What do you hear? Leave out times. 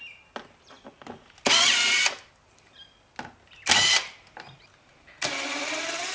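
Cordless power driver whirring in four short runs as it backs Torx screws out of a motorcycle's airbox cover.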